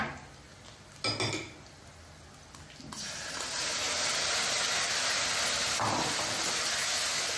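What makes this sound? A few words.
frying food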